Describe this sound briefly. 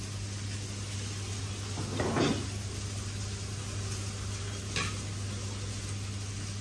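Chilli stir-fry sizzling in a pan while a metal ladle stirs and scrapes it, with a few sharp clinks of metal on the pan over a steady low hum.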